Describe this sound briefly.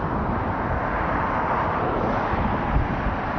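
Steady motorway traffic, with tyre noise and lorry engines swelling and fading as vehicles pass.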